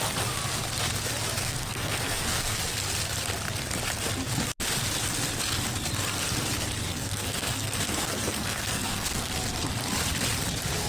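Thin plastic food-prep gloves crinkling and rustling as hands pull jackfruit pods from the fibrous flesh, with a steady high hiss behind and a brief dropout about four seconds in.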